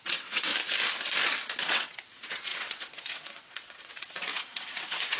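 Packaging crinkling and rustling as it is handled, a run of quick crackles that is loudest about a half to one and a half seconds in.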